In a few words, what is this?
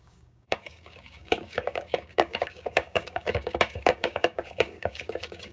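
spoon stirring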